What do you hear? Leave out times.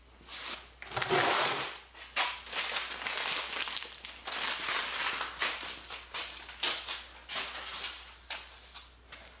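A large cardboard shipping box being opened by hand: packing tape torn and cardboard flaps pulled open, with irregular scraping, rustling and sharp cardboard clicks and knocks.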